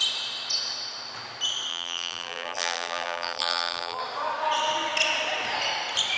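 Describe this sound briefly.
Sound of a basketball game in a gym: a basketball bouncing on the wooden court, short sharp squeaks and knocks, and indistinct shouting voices, all echoing in the hall.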